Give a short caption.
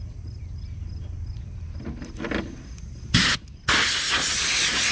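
Compressed air from a blow gun hissing through the fine inner air filter of a John Deere 1025R to blow it clean.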